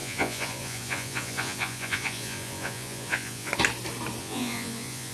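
A metal spoon stirring sticky slime in a small plastic cup, with irregular clicks and scrapes several times a second that stop about four seconds in.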